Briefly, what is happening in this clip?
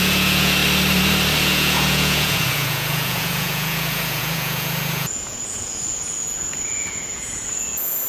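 Rainforest insects calling in a steady high-pitched drone over a hiss.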